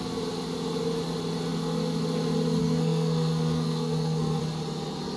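GMF 200 mm heavy-duty bench grinder running, its motor giving a steady hum that fades near the end.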